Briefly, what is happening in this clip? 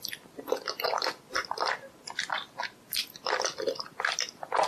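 Close-miked mouth sounds of a person sucking in and chewing soft green jelly squeezed from a plastic bottle: a rapid, irregular run of smacks and squishes with brief pauses.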